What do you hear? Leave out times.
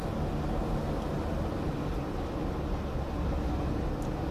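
Steady engine and road noise from a moving car, heard from inside.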